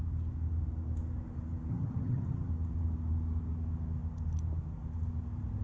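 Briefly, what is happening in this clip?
Motor vehicle engine running steadily with a low hum.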